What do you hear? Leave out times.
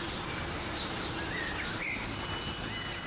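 Recorded forest ambience with birdsong from a relaxation-sounds app: many short chirps and whistles over a steady background hush.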